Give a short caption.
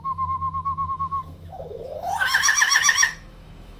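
Common hill myna calling.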